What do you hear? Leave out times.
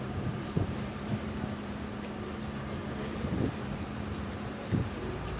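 A water bus's engine running with a steady low drone, over the rush of the wake along the hull and wind.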